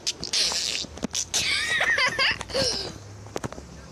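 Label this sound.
child voice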